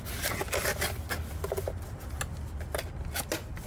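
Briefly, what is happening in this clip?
Cardboard box and plastic packaging being handled: scrapes, crinkles and sharp clicks as items are lifted out and unwrapped.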